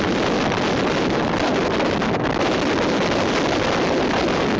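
Mumbai suburban local train running at speed, heard from its open doorway: a loud, steady rush of wind on the microphone over the train's running noise.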